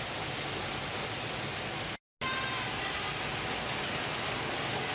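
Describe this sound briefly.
Steady noise of fish-processing machinery running, from conveyors and processing equipment.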